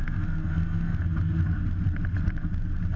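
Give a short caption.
BMW M3 rally car's engine heard from inside the stripped cockpit, running hard at speed with a loud, steady drone that rises and dips a little in pitch as the driver works the throttle through the stage.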